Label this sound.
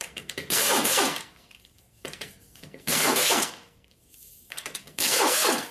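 impact wrench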